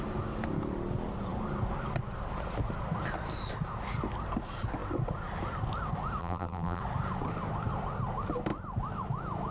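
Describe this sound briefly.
An emergency-vehicle siren in a rapid yelp.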